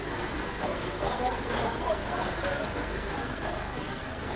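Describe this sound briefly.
A vehicle engine idling low and steady, with people talking in the background.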